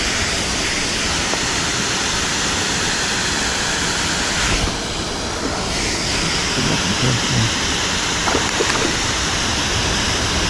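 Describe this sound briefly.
Steady rush of fast-flowing river water at a waterfall, even and unbroken.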